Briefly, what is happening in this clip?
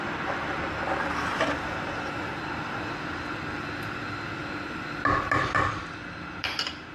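Metal ladle stirring thick, milky kheer (rice pudding) in a metal pot on the stove, scraping along the pot with a few sharp clinks and knocks against it.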